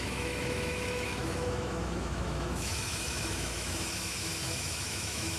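Crawler drill rig running steadily with a continuous mechanical din, its character shifting about two and a half seconds in.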